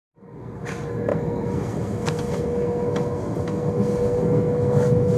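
Running noise heard inside a moving passenger train: a steady rumble of wheels on the track, fading in just after the start, with a steady high tone over it that stops near the end and a few light clicks.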